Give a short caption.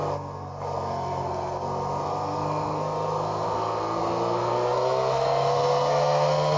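Homemade optical engine-sound generator imitating a Subaru EJ20 flat-four with equal-length exhaust as heard from inside the cabin, being revved with no load.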